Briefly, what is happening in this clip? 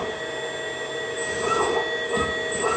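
LESU Carter374 RC hydraulic excavator running: a steady whine from its hydraulic system, swelling into louder bursts each time the boom, arm and bucket are moved from the remote.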